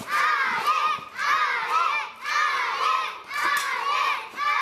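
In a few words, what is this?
children crowd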